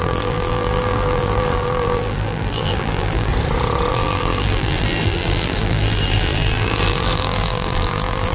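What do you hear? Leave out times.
Steady low rumble of a Boeing 777-300ER's twin GE90 jet engines, heard from a distance as the airliner rolls out along the runway after touchdown, with wavering higher tones coming and going over it.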